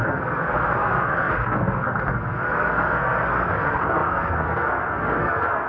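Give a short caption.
Commercial dish machine running, a steady, even noise of water spray and wash pump.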